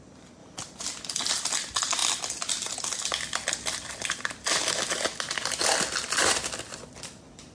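Foil trading-card pack being torn open and crinkled by hand. A dense crackle of foil starts about half a second in, with sharper, louder rips past the middle and near the end.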